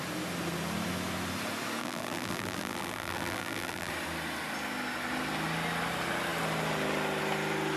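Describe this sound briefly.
Off-road 4x4's engine revving up and down again and again under load.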